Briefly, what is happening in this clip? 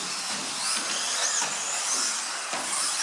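Several electric RC off-road model cars racing, their motors whining high and rising and falling in pitch with the throttle, over a steady bed of tyre and track noise.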